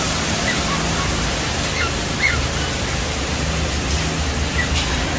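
Outdoor garden ambience: a steady hiss of background noise, with a few faint, short bird chirps scattered through it.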